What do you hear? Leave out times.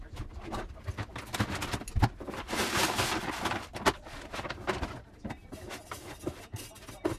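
Rustling as a liner is spread into a plastic litter box.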